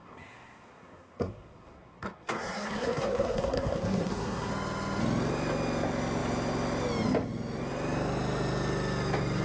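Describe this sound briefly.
A few sharp metal knocks and clanks.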